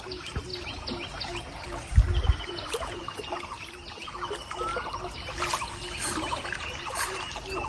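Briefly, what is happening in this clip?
Riverside ambience from a wooden boat: water lapping, birds calling, and scattered clicks and knocks.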